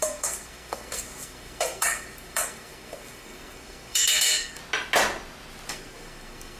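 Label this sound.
mixing bowl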